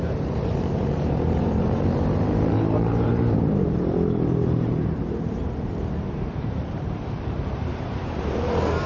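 A motor vehicle's engine accelerating past, its pitch rising and then falling away after about four seconds, over steady street traffic noise.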